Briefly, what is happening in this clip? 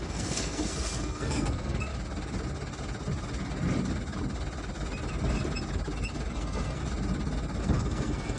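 A vehicle driven over a rough, rutted dirt track, heard from on board.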